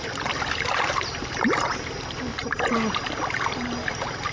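Water splashing and sloshing as hands rub raw chicken wings clean in a shallow stream, in irregular small splashes over the stream's steady trickle. The loudest splash comes about a second in.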